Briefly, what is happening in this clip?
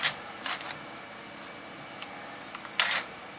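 Hard 3D-printed plastic pieces of a puzzle heart model clicking and knocking against each other as they are taken off and fitted together by hand.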